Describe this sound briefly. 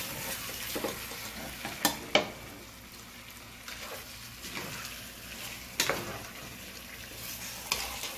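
Chicken pieces frying and sizzling with masala in a steel pot while a long-handled spoon stirs them, knocking and scraping against the pot at irregular moments.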